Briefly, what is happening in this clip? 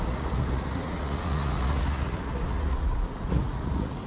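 Street traffic: cars going by, a steady rumble of engines and tyres.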